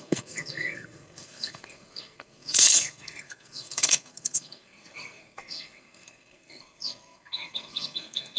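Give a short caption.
A few loud, sharp knocks and clatters as a cement stove, an iron wok and dry bamboo sticks are handled.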